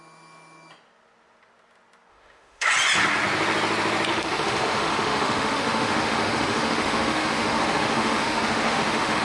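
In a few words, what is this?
motorcycle engine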